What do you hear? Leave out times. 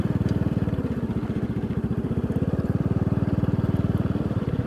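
Motorcycle engine running under way, its pitch falling and picking up again several times.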